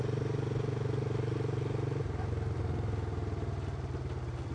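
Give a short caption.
Motorcycle engine running steadily under way.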